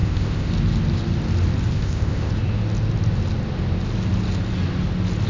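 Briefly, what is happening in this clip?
Steady low rumble.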